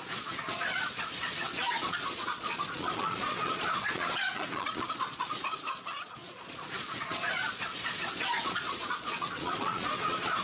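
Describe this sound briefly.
A flock of chickens clucking together in a dense, continuous din.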